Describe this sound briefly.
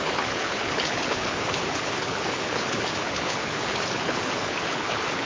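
Steady rain falling throughout a thunderstorm.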